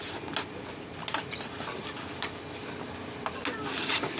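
Sheet of printer paper crackling and rustling in the hands as it is folded and its cut tabs are pushed inward. There are scattered sharp crinkles, and the rustling gets busier near the end.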